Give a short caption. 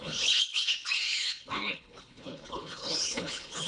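Piglets squealing over and over in high-pitched cries as they are held upside down and injected.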